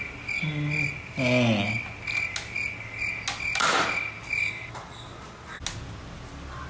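Nerf Elite Disruptor blaster firing a dart: one sharp snap with a brief whoosh about three and a half seconds in, the loudest sound. Around it a high chirping tick repeats about twice a second, stopping about a second after the shot.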